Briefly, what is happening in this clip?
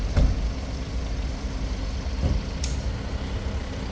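A car engine idling steadily.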